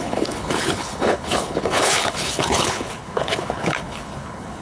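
Cardboard box being opened and its packaging handled: a run of short scrapes and rustles of cardboard, paper and plastic sleeve, loudest about two seconds in, with a last sharp rustle near four seconds.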